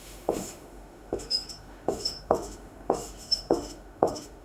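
Marker pen writing on a whiteboard: a series of short taps as the tip strikes the board, about two a second, with brief high squeaks of the tip on some strokes.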